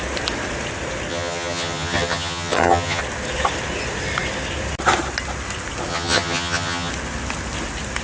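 A small hatchet is chopped once into a wooden block about two and a half seconds in, a single sharp strike; a few lighter knocks follow.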